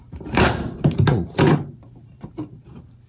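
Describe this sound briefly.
Plastic clicks and knocks from the drain-pump access cover of an LG front-load washer as it is handled and pulled off.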